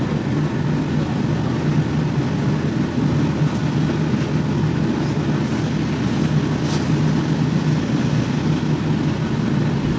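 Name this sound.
noodle slurping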